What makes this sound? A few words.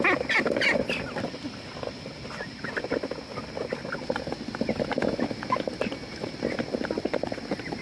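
ducks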